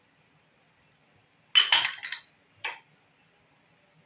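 A small glass bowl knocking against metal while coloured sweets are tipped out of it over rice in an aluminium pot: a quick cluster of clinks about two seconds in, then a single clink a second later.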